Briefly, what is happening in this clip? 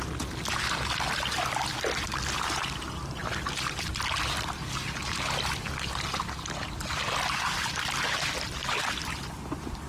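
Bare feet and hands wading and groping through shallow muddy water.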